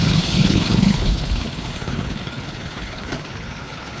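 A motor vehicle engine running with a low, pulsing rumble. It is loud for about the first second and a half, then drops to a quieter steady background rumble, as if the vehicle is pulling away.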